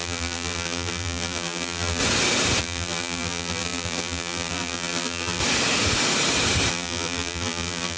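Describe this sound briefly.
Bench flameworking torch burning with a steady hiss, a faint irregular flutter low underneath.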